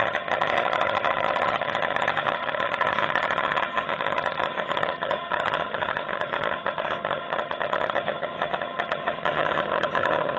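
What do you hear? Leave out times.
Mariner 15 two-stroke outboard motor idling steadily with its cowling off.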